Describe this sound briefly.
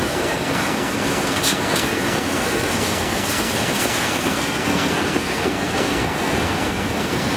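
A freight train of empty aluminum ingot flatcars rolling past close by: the steady rumble and clatter of steel wheels over the rail joints, with occasional sharp clanks.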